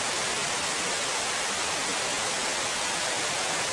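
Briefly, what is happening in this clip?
Small waterfall cascading over mossy boulders into a rocky pool: a steady, unbroken rush of falling water.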